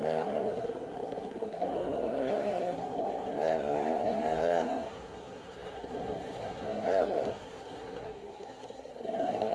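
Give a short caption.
Off-road motorcycle engine revving hard, its pitch climbing as it accelerates and falling away each time the throttle is shut, over and over as the rider works along the trail.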